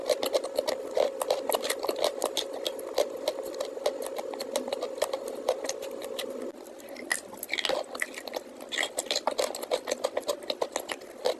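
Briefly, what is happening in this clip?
Close-miked crunching of a block of chalk being bitten and chewed: a dense run of crisp crackles and clicks, with clusters of louder crunches now and then.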